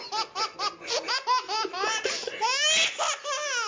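A man laughing hard and high-pitched: a quick run of 'ha-ha-ha' bursts, about five a second, that stretches into longer, swooping laughs about halfway through.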